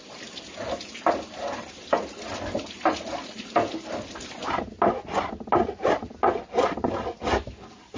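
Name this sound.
woodworking hand tool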